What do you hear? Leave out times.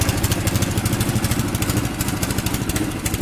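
The 11 hp engine of a 1979 Craftsman riding lawn mower, converted to run on propane, running steadily.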